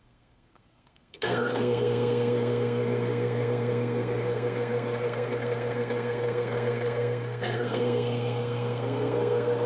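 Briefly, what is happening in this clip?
Milling machine motor and spindle running with an end mill cutting into a steel block.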